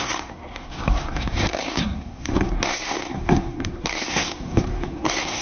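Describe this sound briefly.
Hand socket ratchet clicking in repeated strokes as bolts are driven through a TV wall mount's wall plate into the wall, with short pauses between runs.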